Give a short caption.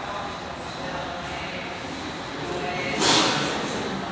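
Indistinct background voices in a large showroom hall.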